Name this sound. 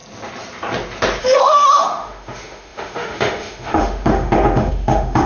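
laughter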